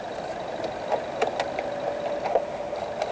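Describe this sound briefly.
Car engine running steadily, heard from inside the cabin while driving, with a few sharp clicks and knocks.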